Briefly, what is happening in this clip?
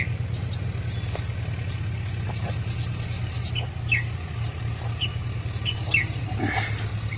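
Small birds chirping outdoors.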